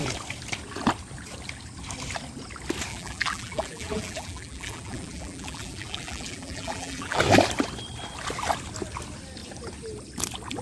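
Shallow muddy water sloshing as a child wades and gropes through it with his hands, with small splashes at irregular moments and one louder one about seven and a half seconds in.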